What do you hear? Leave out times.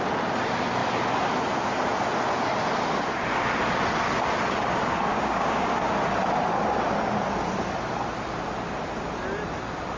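Road traffic.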